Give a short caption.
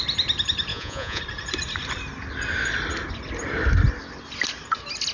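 Wild birds chirping and calling outdoors.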